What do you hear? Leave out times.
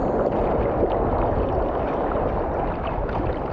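Ocean surf rushing and churning, with wind buffeting the microphone. Four louder hissing surges of spray come and go.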